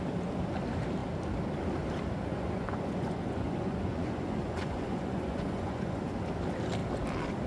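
Steady rush of falling water from a waterfall pouring into a rock pool, with a few brief splashes from feet wading in the shallows.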